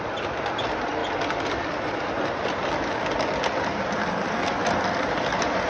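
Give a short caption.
A toy electric train running on its track: a steady whir and rattle with many light clicks, growing slightly louder as the cars pass close by.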